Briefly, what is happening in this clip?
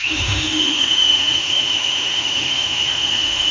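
Axial SCX24 Jeep mini crawler's small electric motor and geared drivetrain whining under load as it climbs a steep ramp.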